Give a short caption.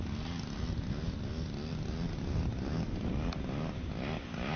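Desert Aircraft DA-50R single-cylinder two-stroke gasoline engine of a large model airplane running at low throttle while the plane taxis.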